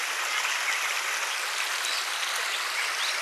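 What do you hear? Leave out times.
Shallow river water running over flat rocks.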